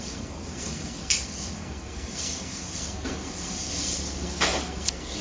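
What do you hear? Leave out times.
Steady low rumble of indoor room ambience, with a few faint knocks and clicks scattered through it.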